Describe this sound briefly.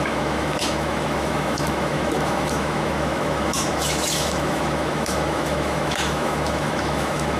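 A ladle moving through broth in a stainless steel pot, with a few sharp clinks of the ladle against the pot and light dripping, over a steady low hum.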